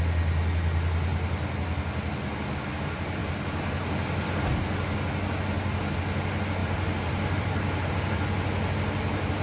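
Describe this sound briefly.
1971 Cadillac 472 V8, its Rochester Quadrajet carburetor just primed with gasoline, being started.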